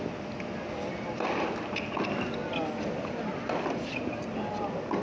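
Tennis rally: a ball struck by rackets, four sharp pops over a few seconds, the first the loudest, over low crowd chatter.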